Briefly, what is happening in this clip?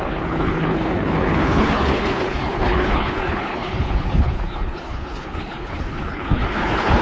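Wind buffeting the microphone, with road noise while riding.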